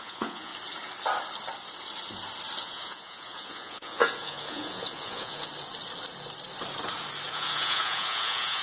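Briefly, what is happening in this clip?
Karimeen (pearl spot fish) sizzling steadily as they shallow-fry in hot oil in a nonstick pan.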